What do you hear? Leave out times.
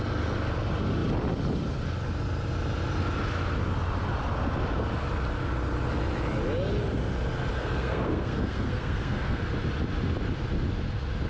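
Single-cylinder four-stroke engine of an up-specced Yamaha Y15ZR, on its stock exhaust, running under way.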